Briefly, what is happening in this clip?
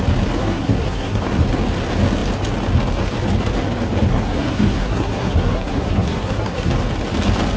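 Rain falling on a car's roof and windshield, heard from inside the cabin: a dense, steady patter of many small drops.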